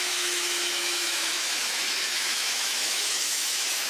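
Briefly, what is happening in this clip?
Steam locomotive releasing steam.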